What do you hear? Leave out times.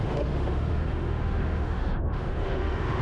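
Motorbike engine running steadily as it rides along a road, with wind rushing over the microphone.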